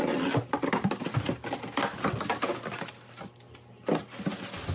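Cardboard box being cut open and its flaps pulled back: an irregular run of scrapes, taps and rustles of cardboard with a few sharp clicks.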